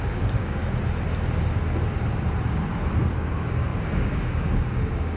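Steady engine drone with a constant low hum under an even hiss, unchanging throughout.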